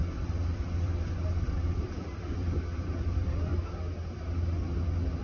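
Car ferry's engines running steadily at cruising speed, a loud, even, deep drone.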